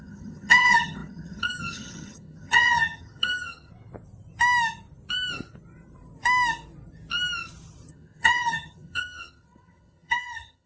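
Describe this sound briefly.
Mouse-deer (kancil) lure call.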